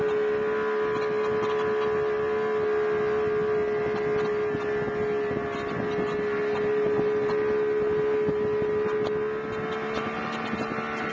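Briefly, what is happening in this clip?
Outboard motor running steadily at towing speed, a loud, even engine note.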